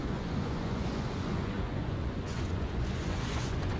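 Sea surf washing against rocks, a steady rushing noise, with a wave surging in and adding hiss about two and a half seconds in. Wind buffets the microphone.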